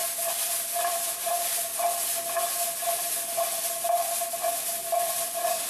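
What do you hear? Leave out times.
Diced aubergine sizzling in olive oil in a frying pan while the pan is tossed.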